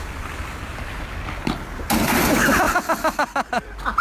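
Steady low background noise, then about halfway through a person bursts into loud laughter, a rapid run of short 'ha-ha' pulses to the end.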